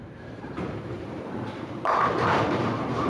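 Tenpin bowling ball rolling down the lane, then crashing into the pins about two seconds in for a strike, the pins clattering as they fall.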